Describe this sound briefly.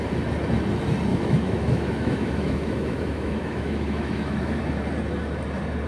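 Red-and-grey air-conditioned coaches of an express train rolling past at speed in a steady rail rumble. The sound eases a little as the last van goes by.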